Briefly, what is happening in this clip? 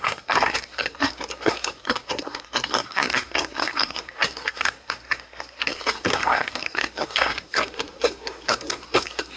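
Close-miked eating sounds: chewing and slurping chewy jjolmyeon noodles, a dense run of wet clicks and crunches.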